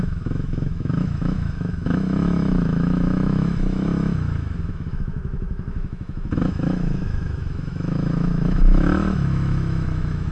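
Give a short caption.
Supermoto motorcycle engine running under way on a dirt trail, the revs rising and falling with the throttle.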